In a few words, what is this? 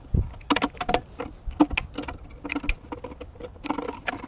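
tin snips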